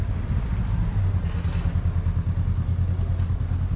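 A motor vehicle engine running close by, a steady low drone that grows stronger about a second in, over general street noise.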